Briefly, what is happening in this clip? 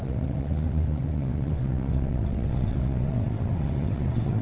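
City bus engine and gearbox running on the move, heard from inside the passenger cabin: a steady low drone with a faint whine that rises and falls, and scattered light clicks and rattles. The owner says it doesn't sound right and suspects an engine or gearbox problem.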